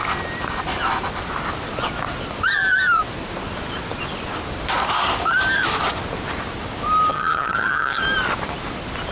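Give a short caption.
Short high-pitched chirping calls, repeating on and off.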